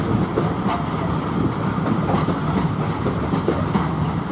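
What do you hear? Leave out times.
Loaded tank wagons of a freight train rolling past as it pulls away from a stop: a steady rumble of wheels on rail with repeated clicks over the rail joints.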